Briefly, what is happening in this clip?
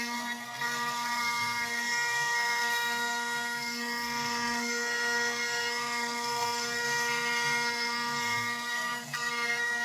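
CNC router spindle spinning a 6 mm two-flute bit at 14,000 rpm and milling plywood: a steady high whine with the hiss of the cut.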